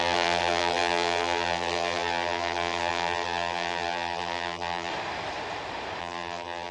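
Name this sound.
freight train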